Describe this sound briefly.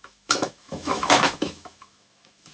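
Plastic and metal parts of an industrial vacuum cleaner's motor assembly being handled and pried apart by hand: irregular clicks, knocks and rattles.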